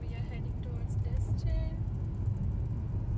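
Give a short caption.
Road noise inside a moving car's cabin: a steady low rumble of tyres and engine.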